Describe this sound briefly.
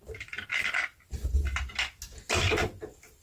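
Floor loom weaving: wooden boat shuttles clattering and sliding across the warp while the beater is pulled to knock each pick of cotton weft into place.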